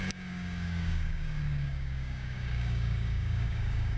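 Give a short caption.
Ducati motorcycle's twin-cylinder engine running under way, its pitch rising and falling a few times with the throttle and gear changes, over a steady rush of wind and road noise.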